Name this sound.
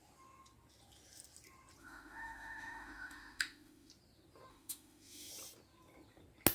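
rooster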